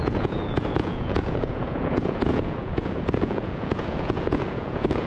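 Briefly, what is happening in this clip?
Fireworks going off without a break: a dense din of bangs and crackling.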